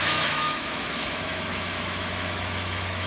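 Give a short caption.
Mighty Gladiator M12 swingblade circular sawmill sawing a deep 12-inch cut through a log, its engine running steadily under the blade noise.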